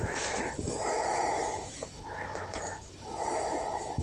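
A man breathing heavily with effort, about four drawn-out breaths, while prying at a very tight tyre bead, with a couple of faint sharp clicks from the tyre lever on the rim.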